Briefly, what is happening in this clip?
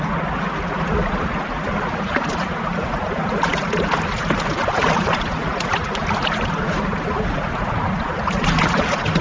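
Shallow river running over stones in a steady wash.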